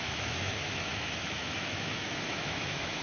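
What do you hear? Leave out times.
Steady rush of floodwater streaming across a street, with vehicles wading through it and engines running low underneath.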